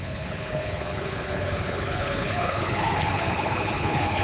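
SNCF Z 24500 double-deck electric multiple unit approaching, with a rumble that grows louder and a whine from its electric traction equipment that falls slowly in pitch as the train slows.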